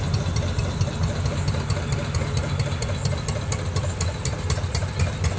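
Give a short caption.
Arrow C-66 single-cylinder oilfield engine running steadily, powering a pumping unit, with a rapid, even firing beat over a low hum.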